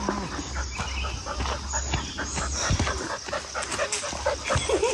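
A dog panting faintly, with small rustles and clicks around it.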